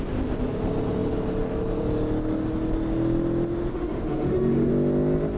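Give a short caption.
2021 Aprilia Tuono V4's V4 engine through an SC Project SC1-R carbon slip-on exhaust, heard from on the bike at freeway speed.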